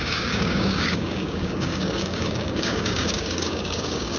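Battery-powered Daiso Petit Train toy train running on plastic toy track: the small electric motor's steady whir, with irregular clicks and rattles as the wheels roll over the track.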